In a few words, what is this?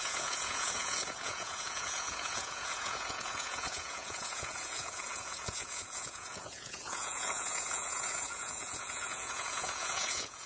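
welding torch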